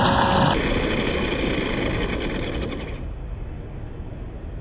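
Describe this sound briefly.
Small electric RC crawler driving over rough ground: motor and gear whine over a steady rumble of tyres on dirt and rock.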